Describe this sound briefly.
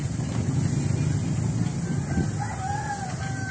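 Steady street traffic rumble with vehicle horns.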